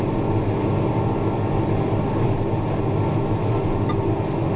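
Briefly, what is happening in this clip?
Tractor engine running steadily under load while pulling a ripper through the ground, holding an unchanging pitch.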